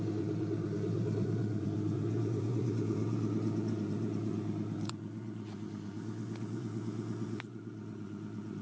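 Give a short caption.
2004 Mustang GT's 4.6-litre V8 idling steadily shortly after a cold start, through long-tube headers, an off-road H-pipe and Mac mufflers, with a deep, loud exhaust burble.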